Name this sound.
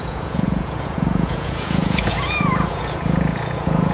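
cat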